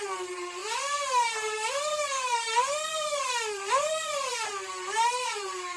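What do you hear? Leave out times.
Whine of the 30 mm electric ducted fan on an indoor Sky Dancer RC model plane in flight.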